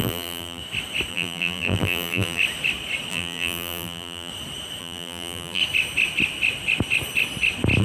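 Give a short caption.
Insects calling at a pond's edge.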